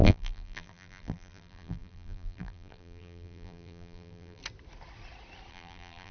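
A boat's outboard motor running, cut off abruptly within the first half second. Then quiet with scattered small clicks as a baitcasting reel is handled, and a faint steady hum in the middle.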